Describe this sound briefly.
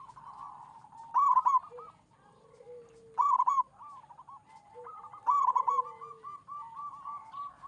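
Zebra dove (perkutut) cooing.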